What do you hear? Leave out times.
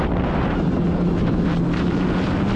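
Kawasaki Ultra 310 jet ski's supercharged four-cylinder engine and jet pump running at cruising speed, heard from the handlebars.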